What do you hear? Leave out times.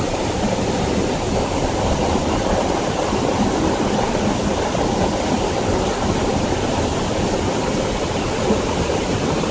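Steady rush of water flowing in a shallow stream.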